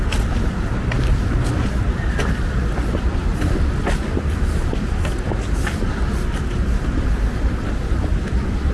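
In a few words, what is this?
footsteps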